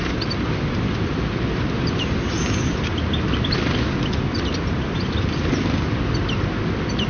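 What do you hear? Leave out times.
Small songbirds giving short, high chirps and call notes, scattered irregularly throughout, over a steady low background rumble.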